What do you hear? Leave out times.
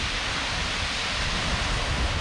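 Small waterfall splashing into a rock pool.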